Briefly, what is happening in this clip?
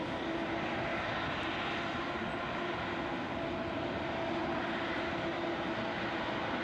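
An Airbus A321-231's two IAE V2500 turbofans running at taxi power.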